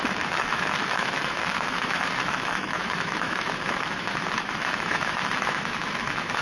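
Beaten egg sizzling and crackling faintly as it cooks on heated banana leaves, with many small ticks and scrapes of a spoon stirring it without pause.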